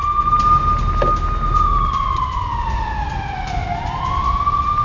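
A wailing siren on one slow rise-and-fall cycle. It holds a high pitch, slides down over about two seconds, and rises again about four seconds in, over a low steady rumble.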